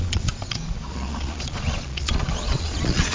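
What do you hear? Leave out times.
ECX Amp MT RC monster truck's brushed electric motor, running on a 3S LiPo, whirring in bursts as the throttle is worked, with the tyres scrabbling over dirt and grass and scattered small clicks.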